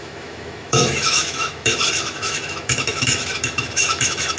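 A metal fork whisking two raw eggs in a bowl, clinking and scraping against the bowl in quick, irregular taps that start about a second in.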